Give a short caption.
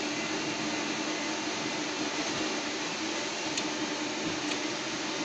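Steady mechanical hum of welding equipment running under test.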